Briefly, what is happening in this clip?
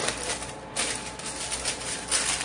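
Aluminium foil crinkling and crackling in irregular bursts as it is folded and pressed by hand around a rolled wrap.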